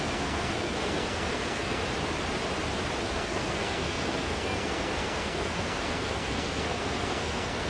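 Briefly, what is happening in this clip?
Mountain river water rushing steadily over rocks and falls: one dense, even wash of noise with no pauses.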